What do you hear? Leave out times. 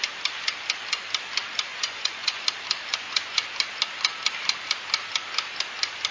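Mechanical wind-up kitchen timer's clockwork ticking: soft, fast, evenly spaced ticks as it counts down.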